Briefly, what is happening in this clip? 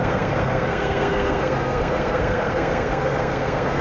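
Motorcycle on the move at a steady speed: a steady rush of wind and road noise on the microphone, with the engine running underneath.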